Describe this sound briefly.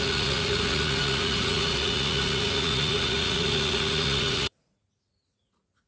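A few light knocks and clicks of wood being handled.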